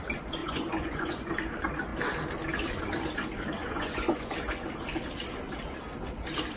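Water being poured from a stainless steel saucepan into an automatic cat water fountain, a faint steady trickle and splash.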